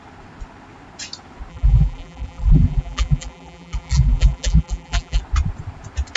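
Computer keyboard being typed on: a quick, uneven run of key clicks with dull knocks under them, starting about two and a half seconds in.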